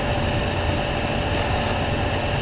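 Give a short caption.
Steady low background hiss with a faint constant hum and a few faint, scattered ticks.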